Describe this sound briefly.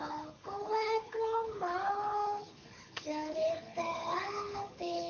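A young child singing unaccompanied in a high voice, holding notes that slide up and down, in short phrases with brief pauses between them.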